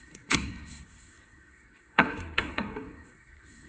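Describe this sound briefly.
Metal parts of a Timemore Chestnut C3 ESP Pro hand coffee grinder clicking and clinking as its crank handle is lifted off the drive shaft.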